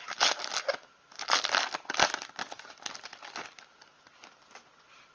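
Foil wrapper of a 2016 Donruss Optic baseball card pack crinkling as it is torn open and worked apart by hand, in several loud bursts. It dies down to faint rustles after about three and a half seconds.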